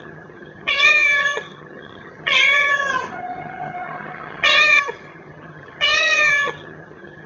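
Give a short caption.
Domestic cat meowing over and over.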